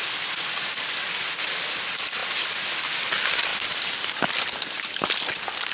Harter Fell, Penrith, UK - Walking up Harter Fell
England, United Kingdom